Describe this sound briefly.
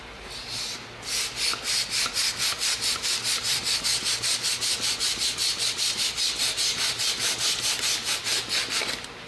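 Double-action (push-pull) hand air pump being worked fast to inflate a plastic air cushion bag.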